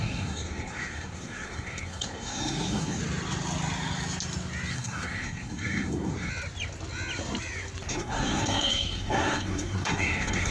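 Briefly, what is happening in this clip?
Small birds chirping and a hen clucking, with a few sharp knocks now and then.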